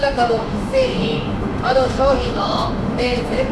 Osaka, Nipponbashi district - watch vendor
a guy selling watches of a table on the street singing his sales pitch. unfortunately for the recording he caught the attention of a customer.
泉北郡 (Senboku District), 近畿 (Kinki Region), 日本 (Japan), 31 March 2013, 12:54